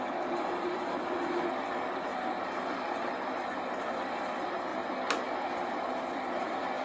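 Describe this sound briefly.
Small metal lathe running steadily at fairly low speed while a boring bar cuts the bore of a workpiece spinning in the chuck: an even machine hum with a steady whine.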